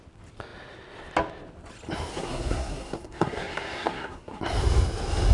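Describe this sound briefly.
A sheet-metal car guard panel being handled and bent to close its curve.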